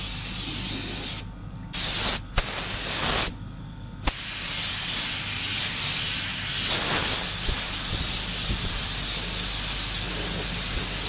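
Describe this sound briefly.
Compressed-air spray gun spraying paint: a loud, steady hiss that stops and starts again several times as the gun is paused. A steady low hum runs underneath.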